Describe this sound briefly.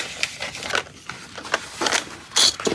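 Paper banknotes rustling and a clear plastic binder pocket crinkling as bills are handled and slid into it, with scattered small ticks and taps.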